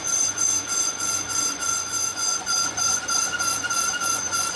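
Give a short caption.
Metal lathe running with the chuck spinning, giving a steady high-pitched whine with a fast, even ticking, as a tool bit cuts a wooden handle blank.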